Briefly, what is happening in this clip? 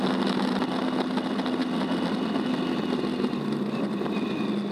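Off-road buggy engine running steadily with a constant drone and the rattle of the buggy over a dirt track.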